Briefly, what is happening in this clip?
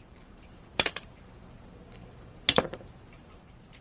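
Small clips popped off a mesh stencil wrapped around a lure: four sharp clicks.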